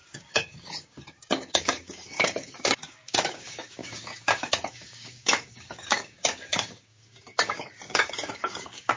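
Fired clay bricks clacking and clinking against one another as they are lifted and shifted by hand off a loose stack, in a quick irregular series of sharp knocks.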